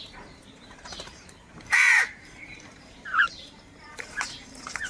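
House crows calling: one loud, harsh caw about two seconds in and a shorter caw about a second later, with fainter calls and a few light clicks in between.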